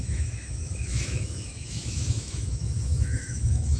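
Soft scratching of a hand pressing and smoothing loose sandy soil to bury freshly sown carrot seed, over a steady low outdoor rumble and faint insect chirping.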